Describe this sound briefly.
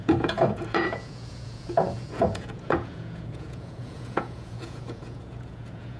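A plywood board and a steel framing square handled against each other.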